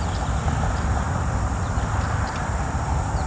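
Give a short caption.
Summer evening rural ambience: a faint chorus of insects over a steady low rumble.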